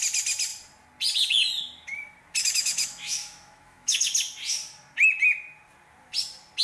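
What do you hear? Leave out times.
Olive-winged bulbul (kapas tembak) singing energetically in rapid bursts of chattering, sliding whistled notes.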